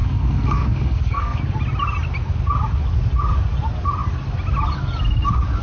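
A short, identical animal call repeating evenly about one and a half times a second, over a steady low rumble, with a few higher bird chirps in between.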